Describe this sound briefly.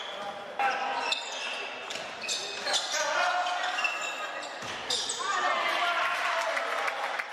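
Basketball bouncing on a gym's wooden court during live play, with players and spectators shouting, the echo of a large hall over it all.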